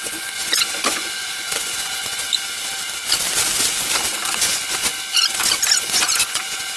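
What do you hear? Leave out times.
Thin plastic sheeting crinkling and rustling as it is unrolled and handled, with scattered sharp clicks.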